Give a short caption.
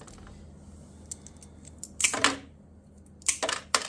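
Small pieces of fused-glass scrap clicking and clinking against each other and the glass base as they are picked up and repositioned. A few separate sharp clicks.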